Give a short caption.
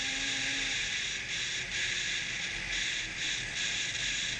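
2014 Arctic Cat El Tigre 6000 snowmobile's two-stroke engine running at speed across snow, mostly buried under a loud steady hiss of wind and track noise, with the engine's tone faintly audible beneath.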